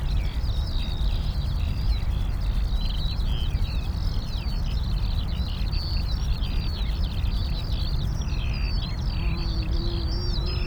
Tempelhofer Feld, Berlin - sky larcs, field ambience, WW2 aircraft
warm and sunny day in late spring, high grass, the meadows are protected from access by barrier tape because of bird protection, mainly sky larcs. 3 former WW2 aircrafts (not sure though..) passing-by, direction south east, maybe a transport from Tegel to Schönefeld airport.
(SD702, MKH8020 AB)
Deutschland